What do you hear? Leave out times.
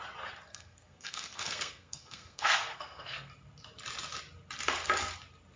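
A thin plastic bag rustling and crinkling while a metal spoon scrapes and clicks against a plastic bowl, scooping soft bait dough into the bag, in short irregular bursts.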